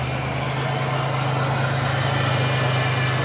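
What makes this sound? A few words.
car engine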